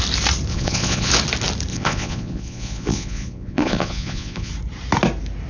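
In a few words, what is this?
plastic wrap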